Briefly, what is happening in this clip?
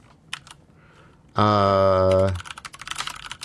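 Typing on a computer keyboard and clicking a mouse: a few scattered clicks.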